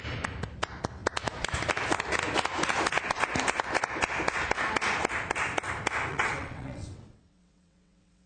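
A small group of people applauding, with individual claps standing out; it starts abruptly and dies away about six and a half seconds in.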